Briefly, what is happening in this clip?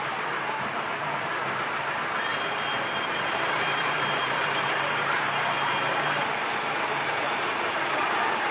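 Street din of a procession: a crowd's chatter over a running vehicle engine, with two spells of a high, broken beeping tone.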